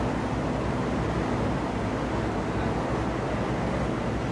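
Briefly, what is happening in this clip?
Steady city street noise: a constant, even roar of traffic with no distinct events.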